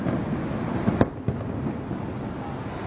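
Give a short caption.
Aerial fireworks display: shells bursting overhead in a continuous rumble and crackle.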